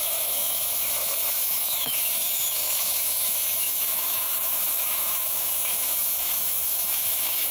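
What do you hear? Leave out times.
Lithium iron phosphate (LiFePO4) RV battery venting after its cells were punctured by a 12-gauge shotgun blast, giving off a steady hiss as it pours out smoke.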